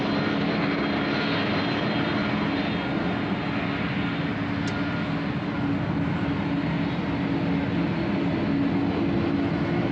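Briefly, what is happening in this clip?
Jet airliner turbofan engines running at taxi power: a steady roar with a strong low hum.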